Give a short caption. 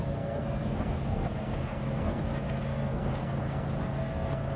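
Jet boat engine running at speed, its pitch rising and falling several times as the throttle is worked, over the rush of water and wind buffeting the microphone.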